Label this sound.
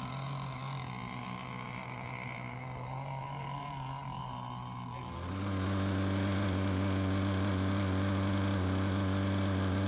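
powerboat engine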